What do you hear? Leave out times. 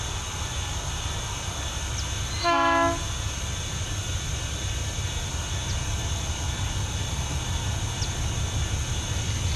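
ALCo RSD16 diesel locomotives approaching, a steady low engine rumble slowly growing louder.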